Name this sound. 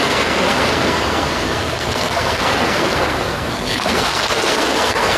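water waves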